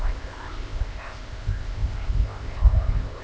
Ipanema, RJ. - Dois de Fevereiro
- Ipanema, Rio de Janeiro, Brazil, February 2013